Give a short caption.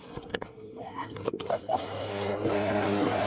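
Motorboat running at speed across open water: a steady engine hum under the rush of water and spray past the hull.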